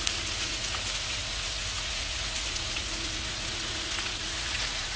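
Diced eggplant and onion frying in oil in a pan, a steady sizzle with a few faint crackles.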